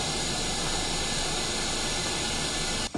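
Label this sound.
vacuum table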